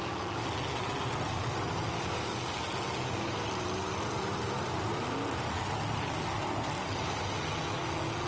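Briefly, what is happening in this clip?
Many demolition derby cars' engines running and revving at once, loud and continuous, with overlapping revs rising and falling.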